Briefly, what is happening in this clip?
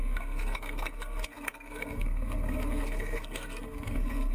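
Engine of an off-road vehicle driving through tall grass and brush, loud and rumbling, with stalks brushing against the vehicle.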